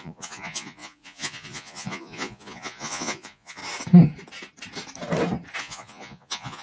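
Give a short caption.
Close-miked chewing of a lettuce-leaf wrap around a piece of hard ostrich kidney: crisp crackling crunches and wet mouth noises.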